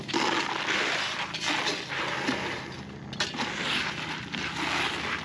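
Shovelfuls of No. 9 crushed stone poured into a cardboard box: a dry rattle of small stones, twice, each lasting about two seconds.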